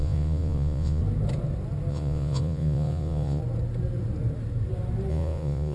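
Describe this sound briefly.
Citroën Traction Avant 15 Six's straight-six engine idling with a steady low hum, with people talking over it.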